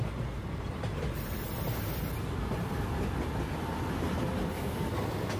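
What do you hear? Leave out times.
Diesel-hauled passenger train pulling into the station: the locomotive's engine rumbles and the coach wheels clatter over the rails, with a few sharp clicks.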